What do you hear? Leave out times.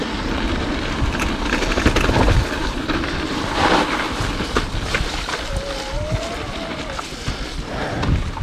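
Mountain bike rolling fast down a dirt flow trail: a steady rush of wind buffeting the microphone over the hum of knobby tyres on dirt, with scattered knocks and rattles from the bike over bumps.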